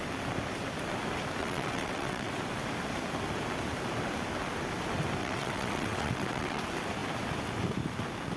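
Swollen, muddy river in flood rushing fast, a steady loud wash of water noise that cuts off just before the end.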